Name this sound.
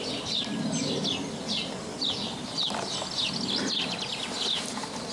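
bird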